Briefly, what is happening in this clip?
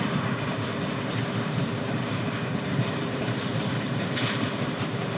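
Komptech Cribus trommel screen and Hurrifex separator running together, a steady machine hum under the rattle of material passing through.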